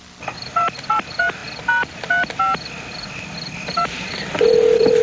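Touch-tone telephone being dialed: seven quick dual-tone keypad beeps, six in a run and the last after a short pause. Near the end the ringing tone comes on the line. Crickets chirp steadily behind.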